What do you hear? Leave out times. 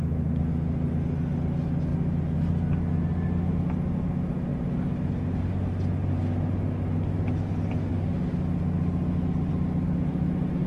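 Scania L94UB city bus's nine-litre diesel engine heard from inside the bus, pulling under load with a steady drone whose note shifts in steps as the ZF automatic gearbox changes gear.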